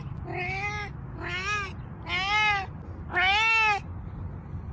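A cat meowing again and again, about five short meows a second or less apart, each rising and falling in pitch and growing louder, the last two the loudest. The calls stop about two-thirds of the way in.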